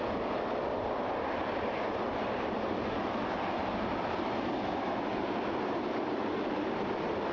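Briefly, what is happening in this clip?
RS-25 liquid-hydrogen/liquid-oxygen rocket engine, the former Space Shuttle main engine, firing steadily in a static test: a continuous, even roar that does not change.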